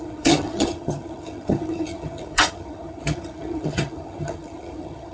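Scattered clicks and knocks of dishes and a spoon being handled while rice is served, about nine in all, some with a dull thud, over a steady low hum.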